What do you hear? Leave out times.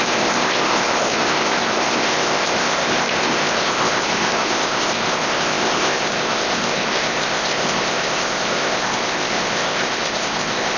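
Heavy rain falling steadily, an even hiss.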